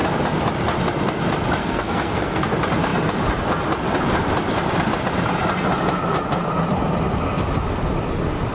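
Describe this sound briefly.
Bulleid unrebuilt Battle of Britain class Pacific steam locomotive working a freight train past: loud, rapid exhaust beats and rail clatter.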